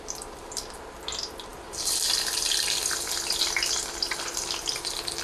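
Dried red chilies frying faintly in hot oil with a few scattered pops. About two seconds in, chopped garlic goes into the pan and the sizzle turns to a louder, steady crackling hiss.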